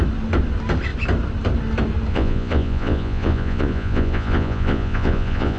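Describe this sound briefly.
Log flume boat being hauled up the lift hill.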